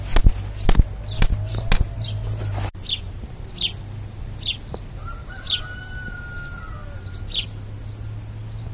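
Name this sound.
clicks, bird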